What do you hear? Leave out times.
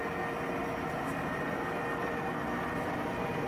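Sharp 1880CL gap-bed engine lathe running under power with its spindle turning: a steady geared-headstock hum with a thin, steady high whine.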